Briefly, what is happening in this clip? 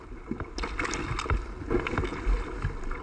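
Water rushing and splashing along the hull of a Hobie Cat catamaran sailing upwind through choppy seas.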